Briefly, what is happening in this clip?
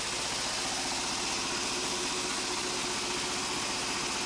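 Sawmill band saw machine running steadily: a continuous engine drone with a steady high whine over it, never pausing.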